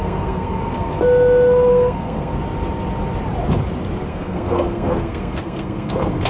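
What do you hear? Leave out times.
Airbus A320 cabin at the gate.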